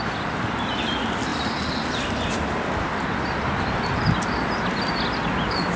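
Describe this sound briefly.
Outdoor park ambience.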